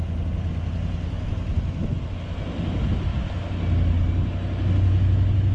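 A large V8 SUV engine, a Nissan Patrol, running while the vehicle sits stuck sideways in soft sand. The low hum is steady and gets louder about three and a half seconds in.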